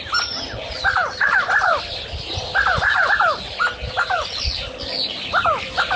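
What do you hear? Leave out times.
Sandgrouse calling: short downward-sliding notes repeated in quick runs of two to five, with fainter high chirps from other birds behind them.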